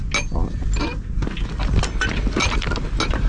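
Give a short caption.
Irregular metallic clinks and knocks from a hand-cranked mine-shaft windlass as it is turned to wind up the rope.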